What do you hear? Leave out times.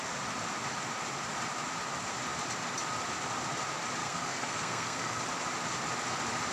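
Heavy rain falling as a steady, even hiss, with a thin steady high tone running through it.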